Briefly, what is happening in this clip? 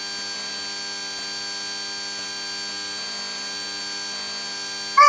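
A steady, even hum with many overtones runs throughout.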